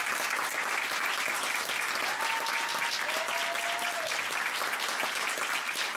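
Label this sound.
applause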